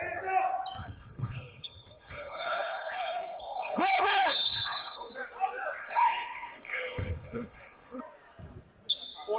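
Basketball game sounds on a hardwood gym court: sneakers squeaking, the ball thudding as it is dribbled, and voices calling out. The loudest moment is a burst of squeaks about three and a half seconds in.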